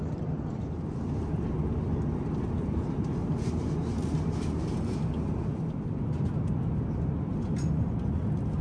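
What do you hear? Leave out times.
Steady low rush of airliner cabin noise in flight, an Airbus A350-900's engines and airflow.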